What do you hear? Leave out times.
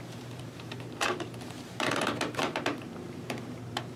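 Light clicks and taps of plastic as the Sena 10U external battery pack is pressed into place in the back of a Shoei GT-Air helmet's liner.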